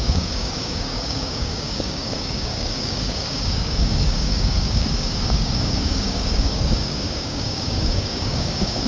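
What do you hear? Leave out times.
Steady rushing of a waterfall plunging into its pool close by, with an uneven low rumble of wind on the microphone.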